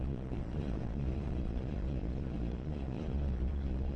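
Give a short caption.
Wind buffeting the microphone of a moving vehicle, over a steady low rumble that rises and falls slightly.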